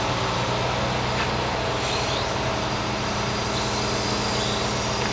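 Log truck's engine and hydraulic loader crane running with a steady hum as the grapple lifts and swings a log, with a few faint knocks.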